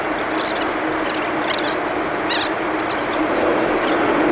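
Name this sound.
vehicle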